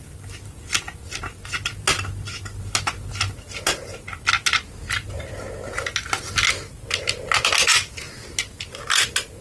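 Screwdriver working the screw of a plastic fire alarm call point: faint, irregular clicks and scrapes. Louder plastic clicks come near the end as the front cover is pulled off the housing.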